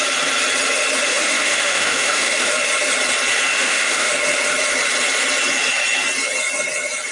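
Handheld craft heat gun blowing steadily, a fan rush with a faint steady whine, drying wet paint on paper. It grows quieter near the end.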